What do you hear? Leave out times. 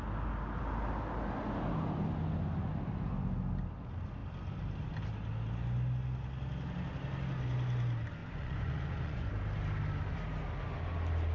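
Big-rig diesel engine running close by, its low drone stepping up and down in pitch, over traffic noise.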